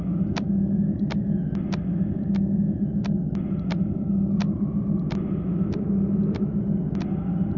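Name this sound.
ambient drone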